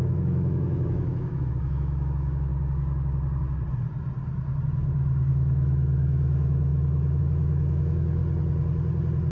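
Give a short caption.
Chevrolet Camaro SS's V8 heard from inside the cabin while driving: a steady low drone with road noise.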